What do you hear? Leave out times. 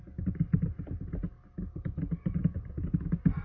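Typing on a computer keyboard.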